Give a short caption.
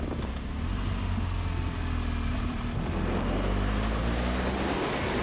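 Adventure motorcycle running along a road, heard from the rider's position as a deep rumble of engine and wind buffeting on the microphone.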